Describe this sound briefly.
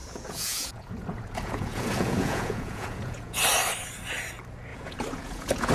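Scuba divers splashing into the sea off a boat's stern.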